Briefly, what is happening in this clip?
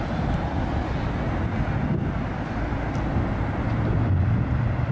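Street traffic passing.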